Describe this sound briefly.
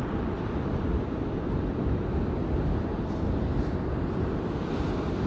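Storm surf breaking on a shallow sandy beach: a dense, steady wash of waves with strong wind buffeting the microphone.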